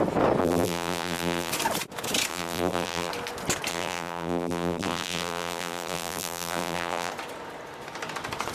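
Irregular crunching and crackling of footsteps on packed snow, with rustling.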